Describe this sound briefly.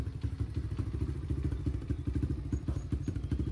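Pit bike's single-cylinder four-stroke engine idling steadily in a rapid, even beat, warming up so the oil will drain more easily.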